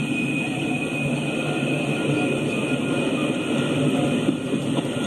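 Freight train cars, covered hoppers and tank cars, rolling past on the rails: a steady noise of steel wheels running over the track.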